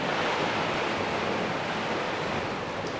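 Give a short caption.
Sea waves surging into a narrow rock channel and breaking into foam: a loud, steady rushing that swells and eases several times.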